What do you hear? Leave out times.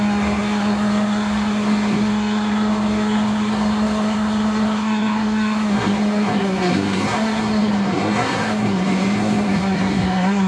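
Rally car engine running hard at high revs, heard from inside the cabin.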